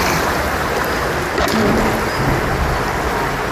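Steady rush of water, with a sudden, brief loud burst of noise a little under one and a half seconds in.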